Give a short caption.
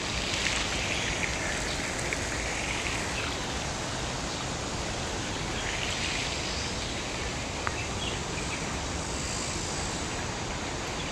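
Steady outdoor ambience of water splashing from a rockery fountain into a pond.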